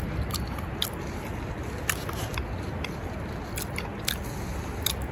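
A person chewing a bite of water-dipped cookie: irregular short wet clicks over a steady low background noise.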